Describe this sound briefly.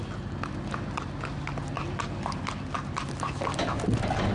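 A pony's hooves clip-clopping as it walks on hard paving.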